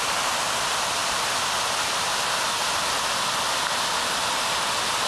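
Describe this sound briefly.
Buckingham Fountain's many water jets spraying and splashing into its pool.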